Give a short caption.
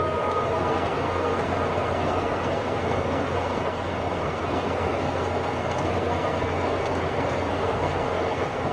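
M35A2 2½-ton military truck heard from inside its cab while driving: the turbocharged multifuel diesel engine and drivetrain run steadily under heavy road and cab noise.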